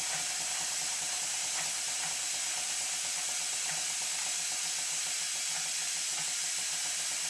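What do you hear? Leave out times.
Model 'Minnie' type traction engine running on compressed air: a steady hiss of escaping air with faint light ticks from the motion work. The engine keeps turning with the regulator pulled back, a sign that the regulator does not close fully, and the constant hiss comes from an air leak near the cylinder.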